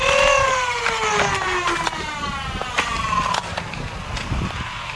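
Foam-dart blaster's flywheel motors revving up with a quick rising whine right at the start, then winding down in pitch over the next few seconds. A few sharp clicks come through, with low wind rumble on the microphone.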